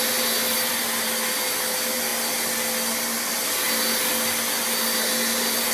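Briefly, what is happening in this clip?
Dirt Devil Razor Pet upright vacuum running steadily as it is pushed over a hard plank floor: a constant motor hum and whine under a rushing airflow hiss.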